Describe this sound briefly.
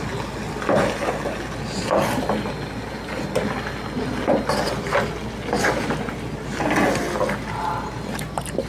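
Wooden spatula stirring chopped zucchini and tomato in a pan.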